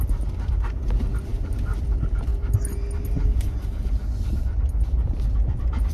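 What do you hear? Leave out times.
Steady low rumble of an off-road vehicle on the move, with panting breaths over it.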